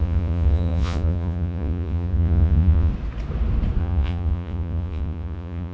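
Outdoor city street ambience while walking: wind rumbling on the microphone over traffic noise, with a few short hisses, the clearest about a second in.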